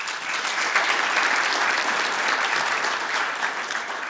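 Audience applauding, starting suddenly and holding steady, then thinning out near the end.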